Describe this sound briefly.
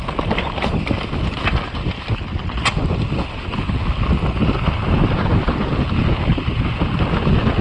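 Mountain bike descending a rough trail: tyres rolling over dirt and stones, the bike clattering with scattered knocks, and wind buffeting the camera's microphone.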